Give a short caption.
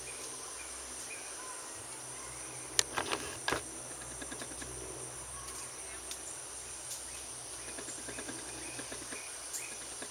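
Steady high-pitched insect chirring.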